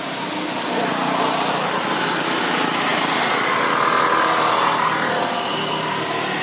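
Engine noise of a passing vehicle, growing louder over a few seconds and then fading.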